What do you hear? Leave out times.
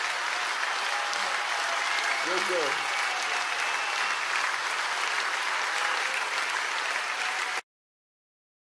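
Audience applauding steadily, with a few whistles and shouts of cheering.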